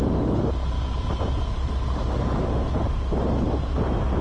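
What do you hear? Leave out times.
Road vehicle under way.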